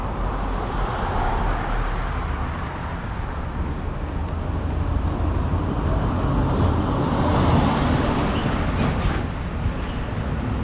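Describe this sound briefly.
Road traffic passing a bicycle, cars going by one after another and each swelling and fading, over a steady low rumble.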